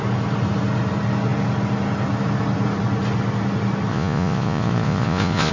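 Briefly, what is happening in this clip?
Steady low mechanical hum from a running motor.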